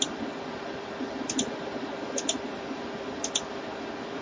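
Computer mouse button clicked about once a second. Each click is a quick pair of sharp ticks, press then release, over a faint steady hum.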